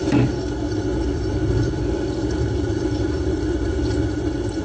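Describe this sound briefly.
5,000 BTU Kenmore window air conditioner shutting off.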